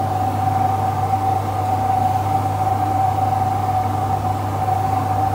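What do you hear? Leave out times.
Steady background hum with a thin, constant higher tone over it and no other sound: room tone.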